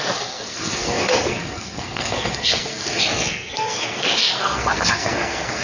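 A metal spoon stirring dry puffed rice through sticky jaggery syrup in an aluminium kadhai: a crisp rustle of the grains, with repeated scrapes and clinks of the spoon against the pan.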